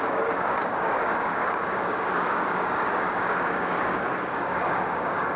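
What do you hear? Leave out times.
Motorcycle engine idling under a steady rush of street noise.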